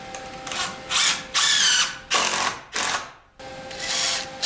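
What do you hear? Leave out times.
Cordless DeWalt drill-driver driving wood screws into a hardwood strip.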